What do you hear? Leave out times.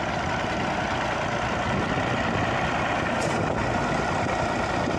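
Massey Ferguson 135 tractor engine running steadily, driving a hammer mill that is milling dried Rhodes grass.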